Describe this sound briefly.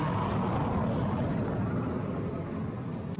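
Outdoor ambience: insects buzzing in a steady high drone over a broad even noise.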